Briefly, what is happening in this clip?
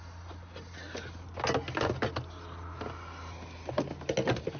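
Irregular plastic clicks, knocks and rattles as the stock air intake duct of a 10th-generation Honda Civic is worked back and forth to free it where it is hung up in the engine bay.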